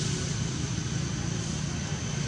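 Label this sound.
ambient noise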